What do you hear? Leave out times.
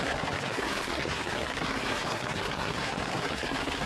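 Heavy rain falling steadily.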